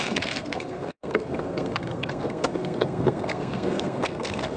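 Close-miked chewing of a soft cream-filled cocoa cream puff: wet mouth and lip-smacking sounds with many small quick clicks. The sound drops out for an instant about a second in.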